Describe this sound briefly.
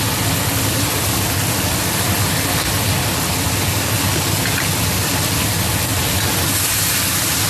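Fish frying in hot oil in a wok, a steady sizzle, with a few sharp clicks of a metal spatula against the pan as the fried fish are lifted out.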